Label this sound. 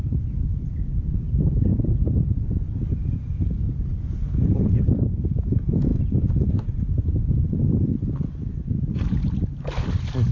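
water splashing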